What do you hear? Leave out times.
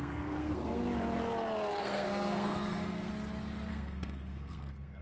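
Two pairs of cars accelerating hard side by side in roll races, their engine notes climbing through the gears. First come a VW Golf R's turbo four and an Audi.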